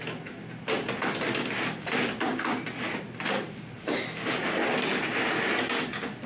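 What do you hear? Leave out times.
A cat pawing and pushing at the closed wire-grille door of a plastic pet carrier, trying to get it open. The door rattles in irregular spells of sharp clicks and clatter, with short quiet gaps between.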